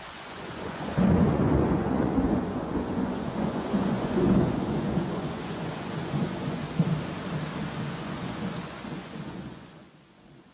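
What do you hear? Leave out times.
Heavy rain hissing steadily on the road and pavement.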